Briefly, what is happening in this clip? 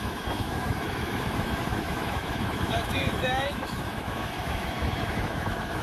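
New Holland Boomer 55 compact tractor's diesel engine running steadily as the tractor drives along at road speed.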